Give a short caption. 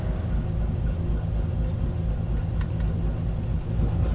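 Turbocharged 5.3-litre LS V8 of a 1968 Pontiac GTO running under way, heard from inside the cabin.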